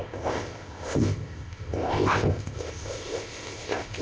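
Cardboard box and plastic wrapping rustling and scraping as a small coffee maker is slid out of its packaging, in several irregular bursts.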